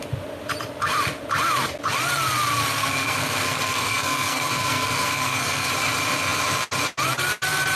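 Handheld power drill drilling out a rivet in a die-cast toy truck. Two short trigger pulses, then a steady whine for several seconds that dips a little in pitch at first, then stops, and a few quick blips and a higher-pitched run near the end.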